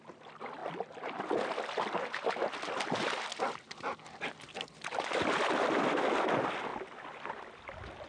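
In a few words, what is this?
dog splashing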